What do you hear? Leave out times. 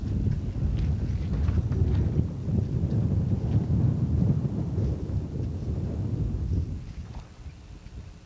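Wind buffeting the microphone aboard a moving ice boat.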